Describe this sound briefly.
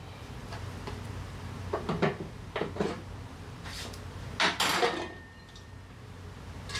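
Metal tools and parts clinking and knocking together in a series of separate sharp clanks.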